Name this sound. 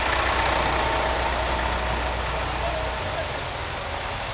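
tractor engine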